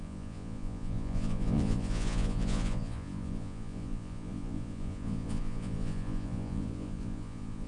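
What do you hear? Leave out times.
Steady low rumble of wheels on track heard inside a coach of an InterCity 225 train running at speed.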